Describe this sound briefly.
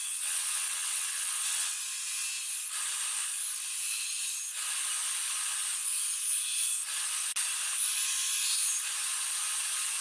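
Belt grinder running with a steady hiss from the moving abrasive belt.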